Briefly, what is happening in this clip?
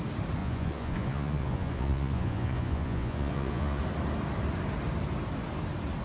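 Steady city street traffic noise, a continuous low rumble of passing cars.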